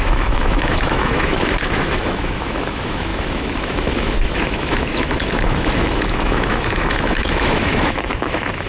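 Mountain bike tires crunching over snow and ice on a trail climb, with a low rumble and sharp crackles now and then.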